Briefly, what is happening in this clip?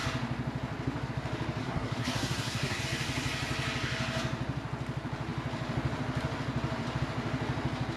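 Engine-driven homemade table circular saw running steadily, its blade ripping firewood logs lengthwise. Each cut adds a high rasping hiss over the engine drone.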